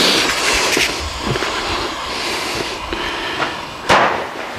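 A single sharp firework bang about four seconds in as the first shot of the Klasek Frankenstein firework fires, after a few seconds of low rustling hiss.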